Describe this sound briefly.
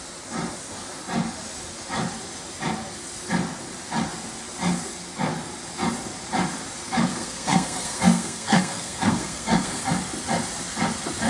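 LSWR O2 class 0-4-4 tank locomotive working a passenger train.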